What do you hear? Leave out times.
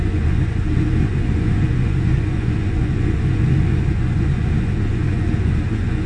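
A steady low electrical hum with a faint hiss underneath: room tone.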